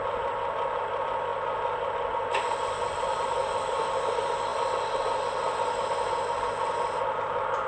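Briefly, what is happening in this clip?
00 gauge model two-car diesel multiple unit running along the platform, with a steady diesel engine sound.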